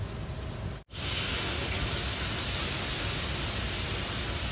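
Steaks sizzling and flaring on hot iron plates over gas burners during a flambé: a steady, loud hiss that comes in sharply about a second in and cuts off sharply near the end. Before it, a quieter steady kitchen hiss.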